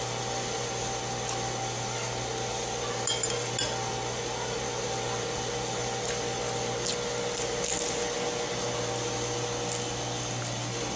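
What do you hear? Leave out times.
Tableware clinking at a meal.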